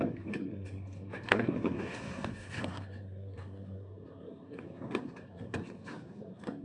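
Scattered plastic clicks and knocks from a projector lamp module's housing being handled and turned over, the loudest knock about one and a half seconds in. A low hum runs underneath and stops about four seconds in.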